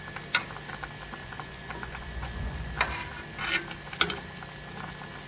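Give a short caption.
A metal spoon clinks against a stainless steel saucepan several times, sharp separate clicks, as foam is skimmed off buckwheat simmering in water. A faint steady hum runs underneath.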